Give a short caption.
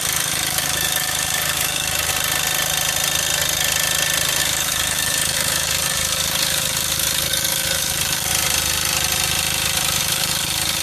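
Mamod TE1A model steam engine running steadily on a gas burner, its small cylinder knocking over a constant hiss.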